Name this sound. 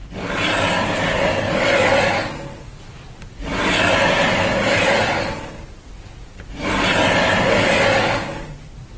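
breathing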